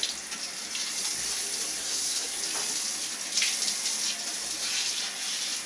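Water running steadily from a hand-held shower head, an even hiss.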